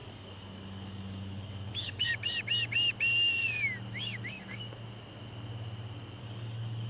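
A bird calls about two seconds in: five quick repeated whistled notes, then a longer note that slides down, then a couple of short notes. Under it, a steady chorus of crickets.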